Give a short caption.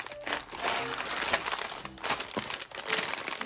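Plastic snack packaging crinkling as it is handled: the clear outer bag of a Crown Jolly Pong Marshmallow multipack and the individual packs inside rustle and crackle unevenly, with louder bursts as the bag is turned and pulled open.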